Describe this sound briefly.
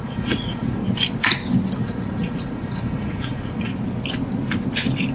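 A person chewing food close to a microphone.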